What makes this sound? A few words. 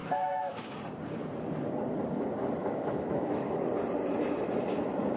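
steam train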